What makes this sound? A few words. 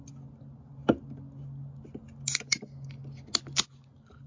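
drink can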